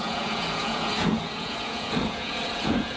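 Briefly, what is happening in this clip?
Steam tank locomotive standing with a loud, steady hiss of escaping steam.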